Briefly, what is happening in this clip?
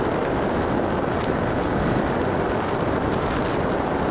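Onboard audio from an FPV radio-controlled model aircraft in flight: steady rushing wind and propeller noise with a thin, high motor whine that wavers slightly in pitch.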